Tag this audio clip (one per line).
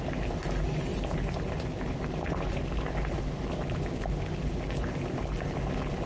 boiling
pot
kitchen
cooking
water